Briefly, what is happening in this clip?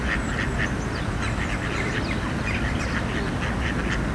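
Mallard ducks quacking in runs of short calls over a steady low rumble.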